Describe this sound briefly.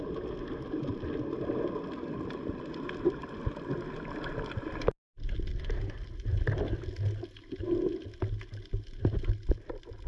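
Muffled underwater sound from an action camera in its waterproof housing while snorkelers swim: water sloshing and bubbling with irregular small clicks.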